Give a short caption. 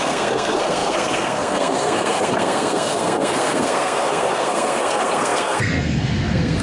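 Steady open-air background hiss with faint distant voices.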